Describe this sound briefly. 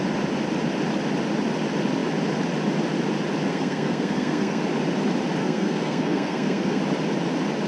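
Steady rush of river water pouring over a low-head dam spillway and churning in the current below.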